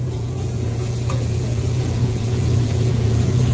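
Vegetables sizzling on a hibachi flat-top griddle as the chef stirs them with a spatula, growing gradually louder, over a steady low hum.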